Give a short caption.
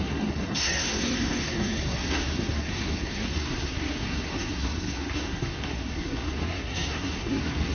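A freight train of covered hoppers and tank cars rolling past close by. The steel wheels make a steady low rumble and clack over the rail joints, with high-pitched wheel squeal rising several times.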